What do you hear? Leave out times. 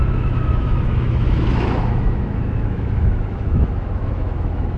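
Honda PCX scooter's single-cylinder engine running under way with a light falling whine from the drive.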